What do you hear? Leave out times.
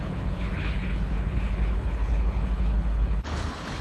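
Tugboat and container ship diesel engines rumbling low and steadily.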